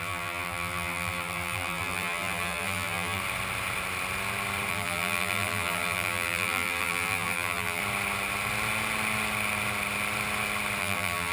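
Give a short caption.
Powered paraglider trike's engine and propeller running steadily in flight.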